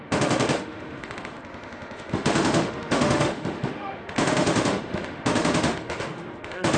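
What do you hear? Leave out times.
Several machine guns firing at once along a firing line: overlapping bursts of automatic fire.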